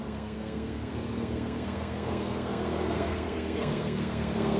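A vehicle engine running with a steady hum, growing gradually louder.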